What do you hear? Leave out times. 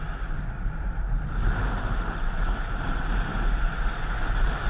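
Wind buffeting the microphone of a moving vehicle.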